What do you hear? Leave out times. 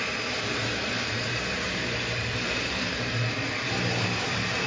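Steady diesel-locomotive engine sound accompanying a model BB 305 locomotive running on a layout, its low engine note shifting slightly in pitch now and then.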